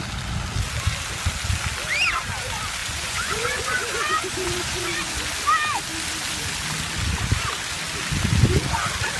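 Splash-pad ground jets spraying and splattering water onto wet pavement with a steady hiss, with children's high calls and squeals rising and falling over it.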